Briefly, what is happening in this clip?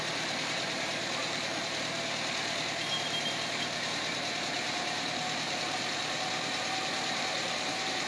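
Small engine of an open motor rickshaw running steadily as it drives through a flooded street.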